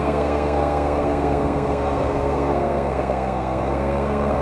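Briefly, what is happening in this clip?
A motor running at speed.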